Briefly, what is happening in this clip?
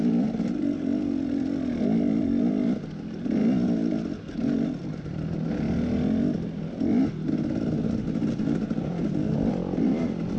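KTM 250 dirt bike engine running hard through the woods, its pitch rising and falling again and again as the throttle opens and closes, with clatter from the bike over rough ground.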